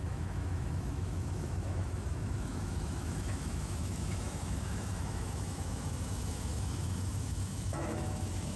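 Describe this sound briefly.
Steaks sizzling on a gas grill: a steady hiss with a few faint pops scattered through.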